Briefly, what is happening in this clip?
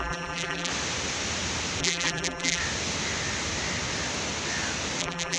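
Steady rushing noise of strong wind and rough sea surf breaking along a rocky shore.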